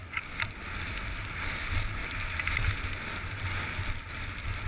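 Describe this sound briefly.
Skis running through soft, tracked snow: a steady hiss of snow under the skis over a low rumble of wind on a head-mounted camera microphone.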